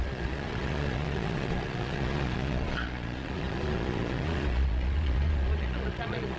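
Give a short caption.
Inside a moving city bus: steady engine and road rumble with a constant hum, the low rumble swelling and easing several times.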